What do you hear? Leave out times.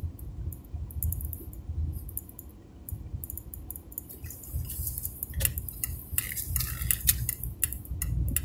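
A car driving slowly over block paving, heard from inside the cabin: a low rumble with irregular light clicks and rattles.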